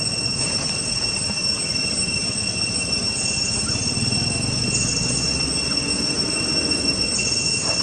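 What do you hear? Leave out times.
Steady high-pitched insect drone, holding two even tones without a break, over a low background rumble.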